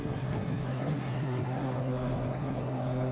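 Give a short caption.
Motorcycle engine running steadily at cruising speed.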